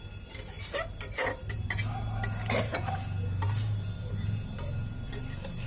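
Metal utensil clicking and tapping against a cooking pan, with a sharp clink about one and a half seconds in, over a steady low hum.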